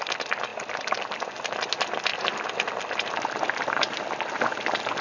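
A pot of skate-liver soup with water dropwort at a rolling boil, its bubbles bursting in a dense, steady crackle.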